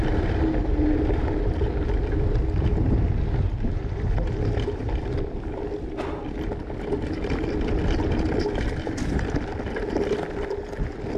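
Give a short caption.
Steady rumble and hum of a vehicle in motion, with a few sharp knocks and rattles along the way.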